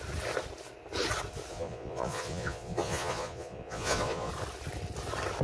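Thick banana cake batter being stirred by hand in a stainless steel mixing bowl, the utensil scraping through the stiff batter in strokes about once a second, with one louder knock near the end.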